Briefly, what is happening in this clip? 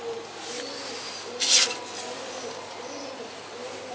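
A dove cooing over and over in short, low, arched notes, with a faint high chirping above it. A few sharp knocks and clinks cut through.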